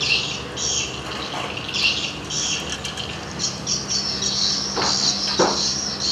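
Birds chirping and twittering in quick, irregular high calls over a faint steady low hum, with a couple of soft knocks about five seconds in.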